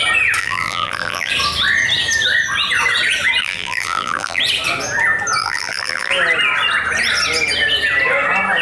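Many white-rumped shamas (murai batu) singing at once: a dense, overlapping chorus of rapid whistles, sweeps and chatters with no pause.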